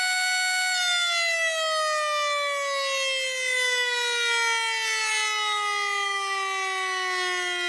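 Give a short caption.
Civil defense siren sounding one loud wail.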